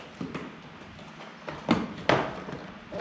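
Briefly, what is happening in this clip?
Cardboard boxes and packaging of a Nerf accessory kit being torn open and handled: scattered clicks, rustles and knocks.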